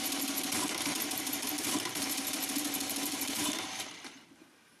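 Facit CA1-13 electromechanical calculator running an automatic division: a rapid, even clatter of the mechanism cycling over the hum of its electric motor. The clatter winds down and stops about three and a half seconds in, because the division key has been pressed to abort the division and the machine halts once the current digit is finished.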